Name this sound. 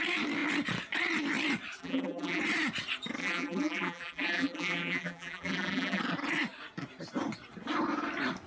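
dog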